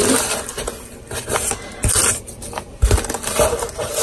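Cardboard box flaps being pulled open and crinkle-cut paper shred packing rustling under the hands, in a few irregular crackly bursts.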